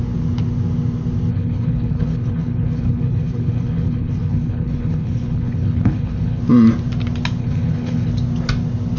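Steady low room hum, with a few light clicks scattered through it and one brief louder sound about six and a half seconds in.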